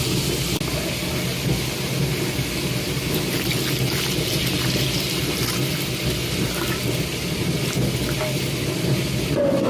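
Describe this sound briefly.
Beef cubes sizzling in hot oil in a metal pan as a spatula stirs them.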